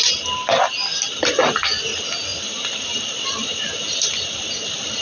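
Cornflour-coated okra strips deep-frying in hot oil: a steady, fairly faint sizzle. A few sharp clicks and knocks come in the first couple of seconds.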